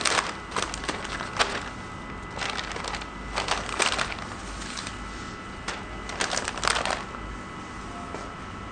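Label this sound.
plastic bag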